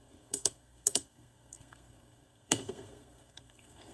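A few sharp clicks from hands working bench test equipment: a double click, another double click, then a single one about two and a half seconds in.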